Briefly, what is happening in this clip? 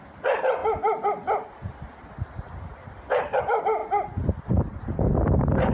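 Dogs barking.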